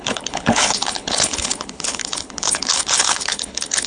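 A trading-card pack's wrapper crinkling and tearing as it is ripped open by hand, a dense run of sharp crackles.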